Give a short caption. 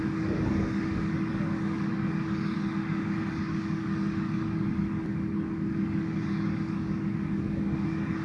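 John Deere combine harvester running steadily in the field: a loud, constant machine drone with a steady low hum.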